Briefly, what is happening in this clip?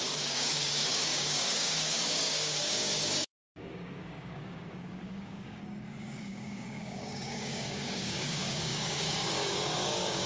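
Dirt-track race car engines running hard around the oval, loud and steady with a gritty roar.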